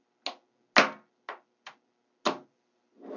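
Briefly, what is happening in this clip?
Small magnetic balls clicking and snapping together as strips of them are handled and set in place: a string of sharp, separate clicks.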